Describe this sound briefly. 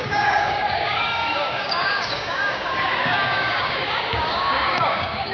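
Basketball game in a gym: the ball bouncing on the hardwood floor and players and spectators calling out, all echoing in the large hall.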